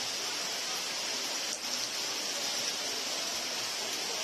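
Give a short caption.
Heavy rain pouring down steadily onto roofs and wet pavement, a dense, even hiss.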